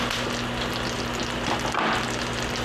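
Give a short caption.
Breaded mahi mahi fillets frying in melted butter in a nonstick pan: a steady sizzle with three sharp pops.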